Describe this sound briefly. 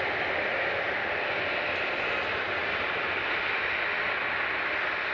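Jet airliner engines running: a steady, loud rushing noise with a faint hum underneath that does not rise or fall.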